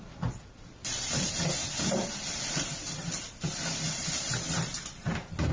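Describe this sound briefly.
Freezer door pulled open with a few clicks.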